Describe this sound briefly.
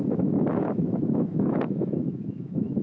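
Wind buffeting the microphone in uneven gusts, with scattered crackles.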